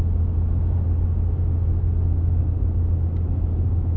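Pickup truck carrying a camper cruising on a highway, heard from inside the cab: a steady low drone of engine and road noise.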